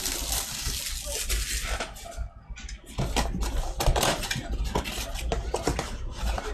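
Clear plastic shrink-wrap being torn and peeled off a cardboard trading-card blaster box: irregular crackling and crinkling, with a sharp snap of the plastic about four seconds in.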